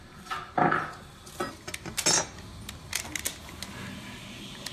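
Stainless steel heat-treating foil pocket being handled, giving a few sharp metallic crinkles and clinks in the first three seconds or so. A faint steady high tone follows from about four seconds in.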